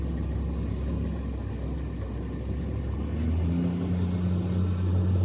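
Engine of a light flatbed truck running low and steady as it creeps through deep floodwater, its note stepping up to a higher, louder hum about two-thirds of the way through.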